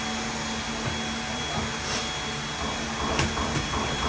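Scissors cutting the tape on a cardboard dinnerware box and the box being handled. Two sharp clicks near the end. A steady mechanical hum runs underneath.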